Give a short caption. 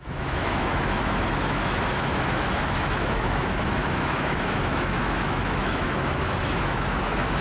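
Washington Metro 7000-series train running away on an elevated track, its rumble fading steadily.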